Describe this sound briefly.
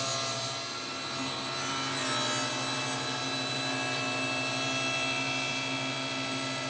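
Table saw running at steady speed while ripping a 2x4 lengthwise against the fence. The kerf is starting to close and pinch the back of the blade, from stress built up around two knots in the board: the situation that leads to kickback.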